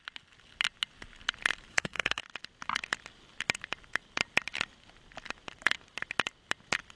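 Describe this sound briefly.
Heavy rain runoff pouring and splashing straight onto a GoPro in its waterproof housing, heard as a dense, irregular crackle of sharp clicks.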